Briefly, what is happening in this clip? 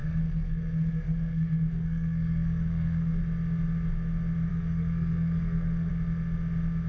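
Can-Am Spyder three-wheeled motorcycle's engine running steadily while cruising down a mountain road. Its note sags a little.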